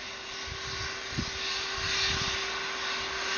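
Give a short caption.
Distant narrow-gauge steam train running across the Cob: a steady rushing noise with a faint held hum throughout, and wind buffeting the microphone now and then.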